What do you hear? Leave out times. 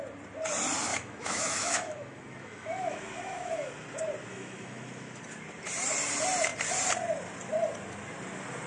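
Cordless drill-driver running in short bursts as it drives screws into a copier's sheet-metal frame.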